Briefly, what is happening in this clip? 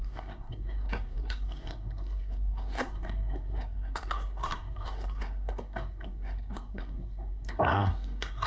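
Close-up crunching and chewing of crispy deep-fried pork knuckle skin (crispy pata): a quick, irregular run of crisp crackles as it is bitten and chewed.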